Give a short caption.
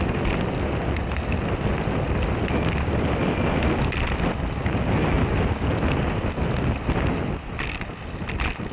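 Wind buffeting the microphone of a camera mounted on a moving bicycle, with a steady low rumble and many short clicks and knocks.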